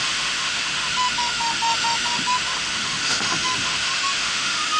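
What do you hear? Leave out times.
A glider's audio variometer beeping in a fast, even series.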